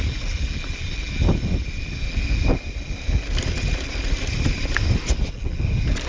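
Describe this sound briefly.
Mountain bike descending a dirt trail at speed: wind buffeting the microphone over the rumble of tyres on loose dirt.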